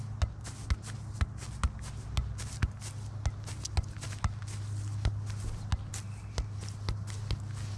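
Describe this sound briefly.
A soccer ball being juggled on the foot.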